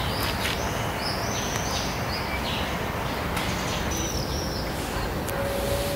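Small birds chirping and calling in short, bending notes over a steady low outdoor rumble. A faint steady hum starts about five seconds in.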